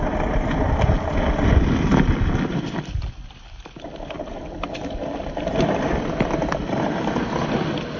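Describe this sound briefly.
A scale RC crawler's 27-turn brushed electric motor and gearbox whining steadily as it drives over dirt and rocks, with low thumps and scrapes from the tyres and chassis on the ground.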